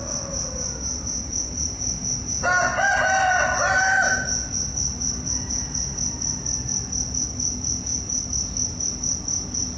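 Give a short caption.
Insects chirring steadily in a high, fast-pulsing chorus.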